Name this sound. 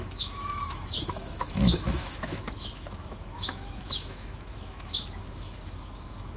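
bird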